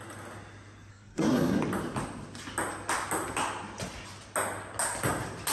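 Table tennis rally: the celluloid ball clicking off the bats and the table at an uneven pace. It opens about a second in with a loud thump, the loudest sound here.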